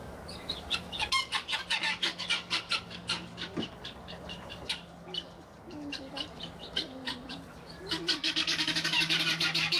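Birds chirping in quick runs of short high calls, with a lull in the middle and denser chirping near the end.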